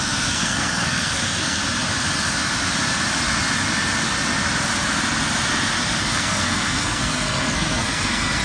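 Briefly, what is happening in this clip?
Eurocopter EC135 helicopter's twin turbine engines and rotor running on the ground before lift-off: a steady turbine whine and rush, with the whine's pitch rising slowly.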